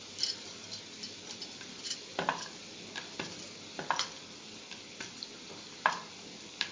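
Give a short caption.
Masala puris deep-frying in hot oil in a steel kadhai: a faint sizzle with many sharp crackles and clinks as a steel slotted spatula presses and turns them against the pan.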